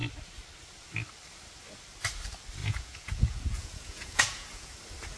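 Footsteps through dry leaf litter, heard as a few short low thuds, with two sharp clicks, one in the middle and one later. A voice starts right at the end.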